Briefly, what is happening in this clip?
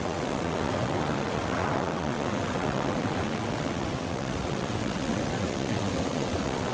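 Heavy surf from a strong ocean swell breaking on a rocky reef shore: a loud, steady roar of crashing waves.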